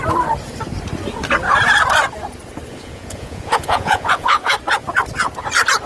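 Chickens clucking and squawking, with a brief call early on and another about one and a half seconds in. About three and a half seconds in comes a fast run of short, sharp squawks as one bird is lifted by its legs and flaps its wings.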